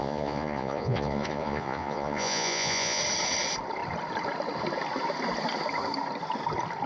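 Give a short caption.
Underwater sound of a scuba diver's regulator breathing.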